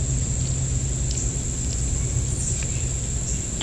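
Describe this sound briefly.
Steady high-pitched drone of an insect chorus, with a few light clicks and scrapes from a metal spoon scooping potting soil into plastic nursery pots.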